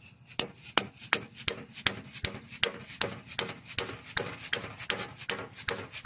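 Orange soft-faced mallet tapping a steel grease cap onto a wagon wheel hub, seating it over the freshly packed bearings. Quick, even taps start about half a second in, roughly three a second.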